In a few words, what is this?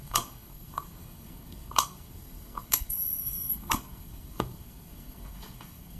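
dental scaler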